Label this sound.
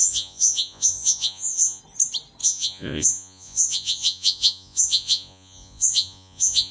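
chick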